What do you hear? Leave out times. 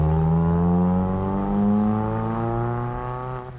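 Car engine accelerating hard.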